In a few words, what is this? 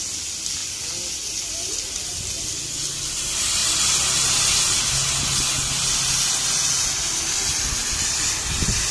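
sizzling pan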